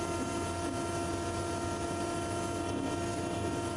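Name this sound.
train whistle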